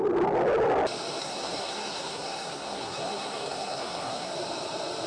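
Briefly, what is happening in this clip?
A fighter jet flying past.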